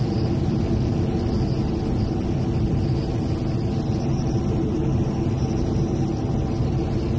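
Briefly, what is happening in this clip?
Aermacchi MB-339 jet trainer in flight, heard from inside the cockpit: the turbojet and rushing air make a steady low drone with a thin high whine over it.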